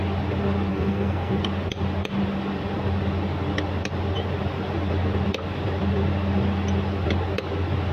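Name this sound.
oil seal fitting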